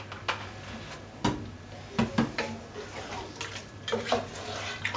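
Wooden spatula stirring thick duck curry in a non-stick pot, knocking against the pot several times in short sharp clacks.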